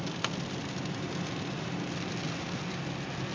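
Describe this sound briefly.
Steady noise inside a moving car's cabin: a low engine and road hum, with tyres on a rain-soaked road and rain on the car. A few faint clicks.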